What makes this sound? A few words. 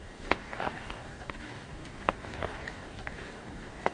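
taps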